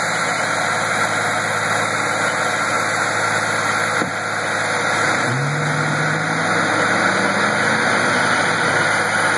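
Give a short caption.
Heavy-haul vehicle engines running steadily as a Goldhofer multi-axle platform trailer loaded with a transformer moves slowly past.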